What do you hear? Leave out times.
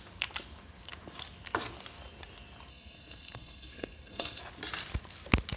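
Metal spoons and forks tapping and scraping on plates during a meal.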